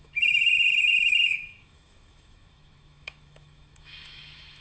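Steam whistle of a Märklin H0 Class T3 model steam locomotive: one steady blast of about a second and a half, starting half a second in. A single click and a soft hiss of steam follow near the end.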